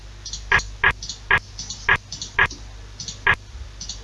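Computer mouse button clicked about eight times at an uneven pace, each a short sharp click, stepping chess software back through a game's moves.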